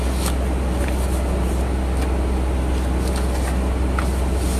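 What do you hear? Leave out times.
A steady low hum runs under faint, scattered crinkles and soft creasing of a sheet of paper being folded by hand.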